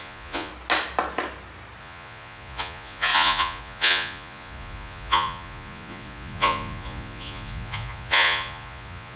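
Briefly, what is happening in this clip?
Metal kitchen utensils and cookware clattering and clinking: about fifteen sharp knocks at irregular intervals, several with a short ring after them.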